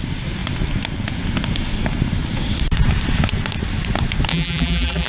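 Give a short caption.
Wood fire crackling.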